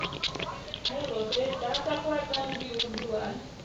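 Close-miked ASMR mouth sounds: wet clicks and smacks about twice a second, with a wavering, voice-like sound through the middle that fades toward the end.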